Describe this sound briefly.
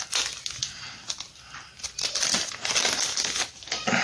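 Foil trading-card booster pack crinkling as it is handled and opened, in short irregular crackles.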